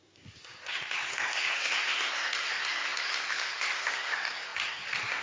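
Audience applauding. The clapping builds up about half a second in, holds steady, and tapers off near the end.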